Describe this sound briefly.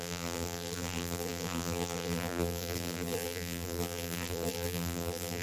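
Top-load washing machines agitating laundry in water.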